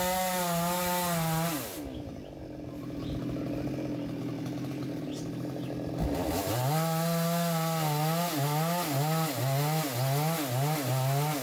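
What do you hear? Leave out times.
Maestro 6500 two-stroke chainsaw idling steadily.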